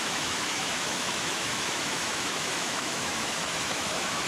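Waterfall rushing steadily close by: a continuous, even hiss of falling water.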